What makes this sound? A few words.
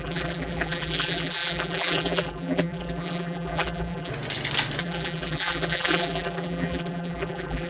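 foil wrapper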